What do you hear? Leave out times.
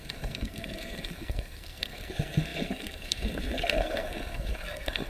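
Water heard from under the surface: muffled sloshing and bubbling, with scattered sharp clicks and a wavering muffled hum.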